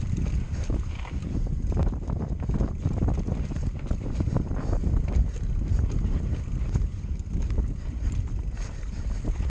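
Mountain bike descending rocky singletrack: wind buffets the camera microphone as a steady low rumble, over a rapid, irregular clatter of the tyres and bike rattling over stones.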